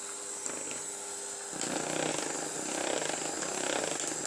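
Siemens electric hand mixer running steadily, its twin beaters whisking thin cake batter in a bowl. A click about one and a half seconds in, after which the whirring is louder.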